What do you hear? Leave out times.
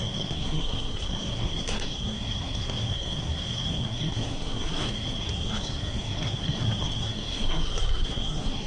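A steady chorus of crickets trilling in one unbroken high tone, over a low rumble with a few faint scattered clicks.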